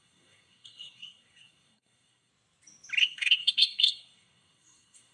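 Ruby-throated bulbul (kutilang emas) singing: a few faint chirps about half a second in, then a loud quick run of about six short whistled notes, each falling in pitch, around the middle.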